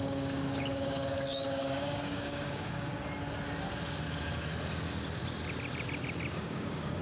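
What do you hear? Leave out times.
Electric RC plane's 1400kv brushless motor and propeller buzzing in flight.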